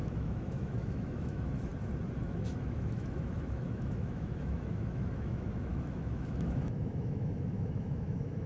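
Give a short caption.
Jet airliner cabin noise in flight: a steady, even rumble of engines and airflow heard from inside the passenger cabin. Its tone changes abruptly a few times.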